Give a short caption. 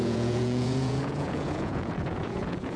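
Honda Gold Wing GL1500's flat-six engine pulling hard.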